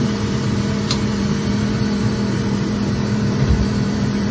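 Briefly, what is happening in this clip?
Electric fan running with a steady humming whir, which she calls such a noisy fan.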